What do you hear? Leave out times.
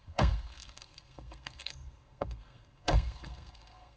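A blade chopping into wood.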